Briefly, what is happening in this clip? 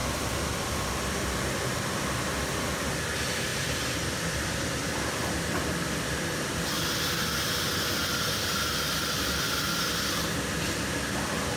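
Masterwood 15/38 K three-axis CNC wood machining centre running with its dust extraction on: a steady rushing machine noise.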